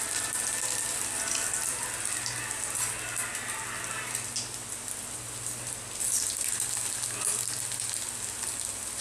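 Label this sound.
frying food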